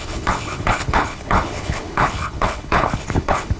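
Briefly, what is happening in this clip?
Chalk on a chalkboard as words are written.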